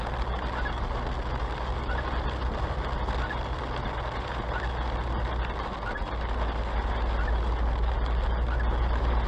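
Steady drone of a car driving at about 40 km/h on a wet road, heard from inside the cabin: engine and tyre noise, swelling slightly near the end.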